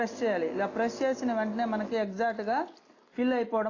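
Speech: a person talking, with a brief pause about three seconds in.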